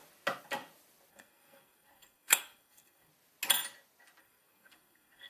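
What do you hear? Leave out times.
Bolt of a Savage Model 111 bolt-action rifle being worked by hand: a series of sharp metallic clicks and clacks as the bolt is opened and closed on a case or gauge in the chamber, checking the headspace of a newly installed barrel.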